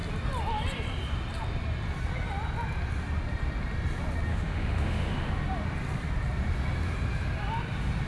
Sitting in the park, Fireworks sound, Footsteps, Traffic Sound
Please turn up the volume a little. Binaural recordings, Sony PCM D100+ Soundman OKM II
Taipei City, Taiwan, 12 April, 21:30